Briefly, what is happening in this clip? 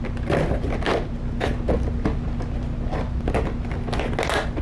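A cardboard collector's box and its clear plastic blister tray being handled and opened: scattered taps and clicks, with several longer spells of crinkling, rustling plastic and paper.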